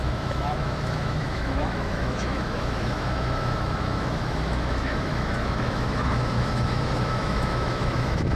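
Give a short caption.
Busy outdoor ambience: scattered background voices over a steady low rumble, with no single loud event.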